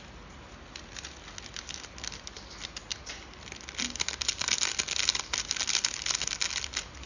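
Plastic seasoning sachet crinkling as it is squeezed and shaken to sprinkle powder over noodles: scattered light crackles at first, then denser, louder crinkling for the last three seconds or so.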